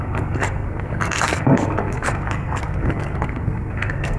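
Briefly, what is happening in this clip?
Baking parchment crinkling and rustling in short bursts as it is pulled away from the sides of a cake in a metal loaf tin.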